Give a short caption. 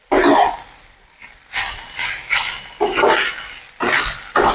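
Perforated steel spatula scraping and tossing fried rice in a stainless steel wok, about ten short scrapes at uneven intervals, with near silence between them.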